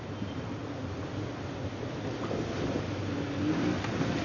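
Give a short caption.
Toyota Tacoma pickup trucks driving through a shallow creek: tyres splashing and churning through the water over the steady running of the engines.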